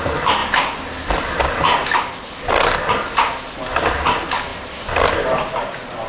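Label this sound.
sewer camera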